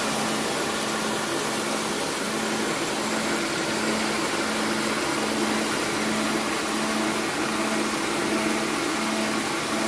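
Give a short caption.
Small electric rice milling machine running steadily as it hulls and polishes paddy into white rice.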